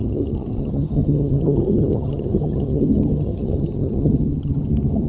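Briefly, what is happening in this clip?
Recorded underwater in shallow surf: a constant low rumble of moving, surging water.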